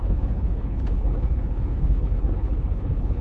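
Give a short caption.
Steady low rumble inside a semi-truck's cab as it rolls slowly, made up of the truck's engine and strong dust-storm wind against the cab.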